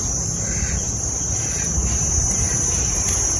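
Insects trilling in one steady, high-pitched drone, with a faint low rumble underneath.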